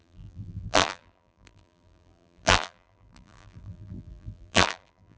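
Three pistol shots about two seconds apart, each a sharp crack. Faint ringing from struck steel target plates lingers after them.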